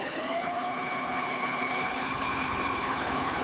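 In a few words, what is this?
lathe spindle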